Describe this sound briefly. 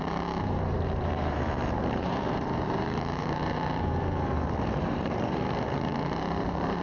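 Racing ride-on lawn mower's engine heard from on board under racing throttle.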